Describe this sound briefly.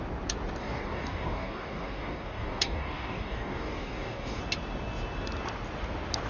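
Sparse small clicks and taps from handling the telescope's finder bracket while its screws are snugged up.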